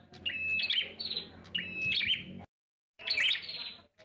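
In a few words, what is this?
prinia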